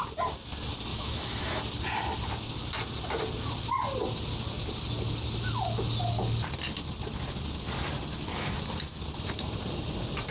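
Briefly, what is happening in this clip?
Ratchet wrench on a stubborn rear control-arm bolt: scattered clicks and knocks.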